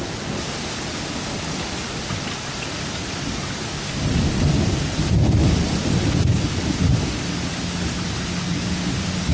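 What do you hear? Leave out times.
Steady rain falling.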